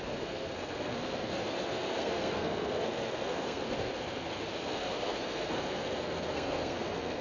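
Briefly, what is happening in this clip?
Steady wind rush over the microphone of a Yamaha FZ6-R motorcycle riding at highway speed, a loud even hiss that swells and eases slightly.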